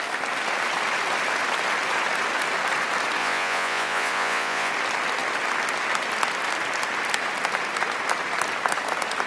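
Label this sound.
applause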